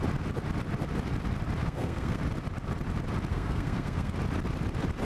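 Cruiser motorcycle's engine running steadily while riding at road speed, mixed with wind rushing over the microphone.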